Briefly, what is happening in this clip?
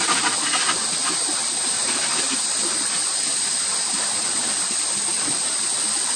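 Steady, high-pitched insect chorus of crickets or cicadas, with a few faint rustles and knocks now and then.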